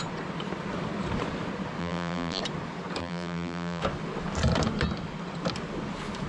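A few sharp metallic clicks and clinks of a hand wrench working the exhaust manifold bolts of a small engine, loudest about four seconds in, over a steady background rush.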